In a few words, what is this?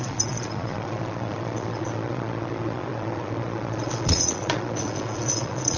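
collar bell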